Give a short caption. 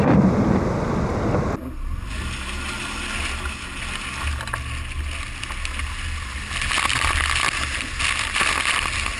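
Strong wind on the microphone, with cars driving slowly through a flooded street, tyres swishing through the water. The sound changes abruptly a few times.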